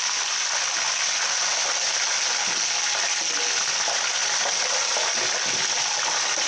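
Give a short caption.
Hot oil sizzling steadily under a whole chicken frying in a large aluminium pot.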